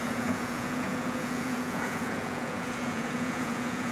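Excavator engines running with a steady hum while digging soil.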